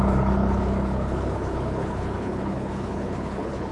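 A low, sustained rumbling note from the film's score, starting with the cut and slowly fading away.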